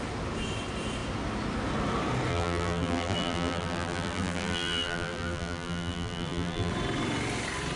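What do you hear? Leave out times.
EMU electric local train approaching slowly on the bridge tracks: a steady rumble of traction motors and wheels mixed with traffic-like noise.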